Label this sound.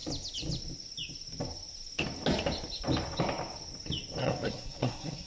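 crickets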